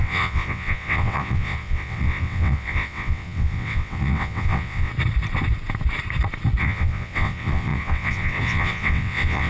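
Mountain bike rolling fast down a rough dirt trail, its tyres crunching over the ground and the bike rattling with irregular knocks over bumps. Low wind rumble on the microphone runs underneath.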